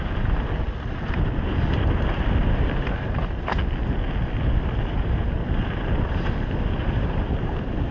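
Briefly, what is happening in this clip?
Wind noise on the microphone over the steady rumble and rattle of a mountain bike rolling down a dirt singletrack, with a few sharp clicks.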